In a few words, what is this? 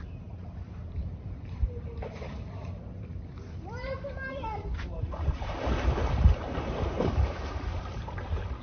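swimmer splashing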